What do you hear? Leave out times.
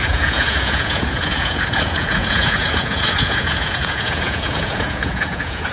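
Zwartbles sheep eating feed from a trough: faint, irregular crunching clicks over a low rumble of wind on the microphone.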